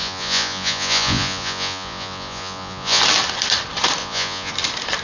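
Thin paper sandwich bags rustling and crinkling as they are peeled apart from the pack and laid on a stack, in irregular short rustles with the loudest ones about three to four seconds in.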